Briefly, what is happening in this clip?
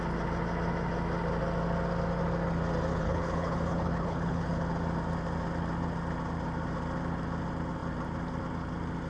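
Mini tractor engine running steadily under load, driving a homemade rotary snowblower that is throwing snow, and growing fainter as it moves away.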